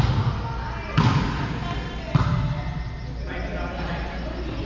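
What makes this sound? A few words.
volleyball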